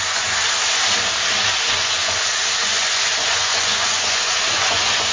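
Diced pork and chunky onion sizzling steadily in hot olive oil in a wok, a constant frying hiss.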